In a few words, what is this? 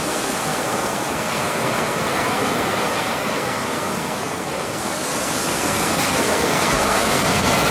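ocean waves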